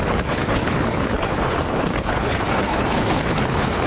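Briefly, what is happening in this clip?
Wind buffeting the microphone over the steady running of a boat's V8 outboard motor and the hull rushing through the water at speed.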